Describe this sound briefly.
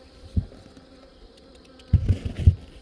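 Honeybees buzzing around an open hive, a steady hum under a constant high insect trill.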